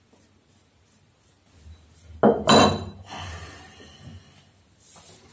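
Iron weight plates set down on a stack: two sharp metallic clinks about two and a half seconds in that ring briefly, followed by quieter handling and scraping.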